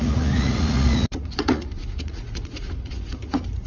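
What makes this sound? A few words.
screwdriver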